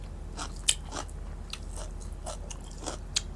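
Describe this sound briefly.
Close-up chewing of raw leafy greens and rice.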